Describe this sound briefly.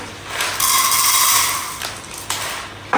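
Light knocks and handling noise.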